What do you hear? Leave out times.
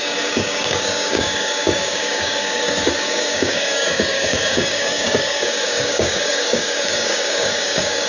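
Electric hand mixer running steadily, its beaters whisking a foamy egg-and-sugar batter while oil is added gradually, with frequent irregular clicks of the beaters knocking the bowl.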